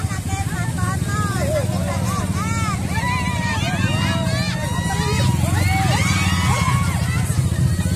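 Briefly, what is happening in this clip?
A motorcycle engine idling close by, a steady low rumble, under the chatter and calls of a crowd.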